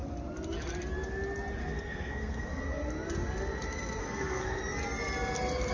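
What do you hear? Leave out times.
Formula E race cars' electric drivetrains whining as several cars approach at low speed.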